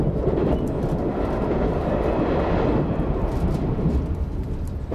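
JR 381 series limited-express electric train running at speed, heard from the front observation seat: a steady, dense rumble of wheels on rail as it runs out of a tunnel into the open, the noise thinning a little about three seconds in.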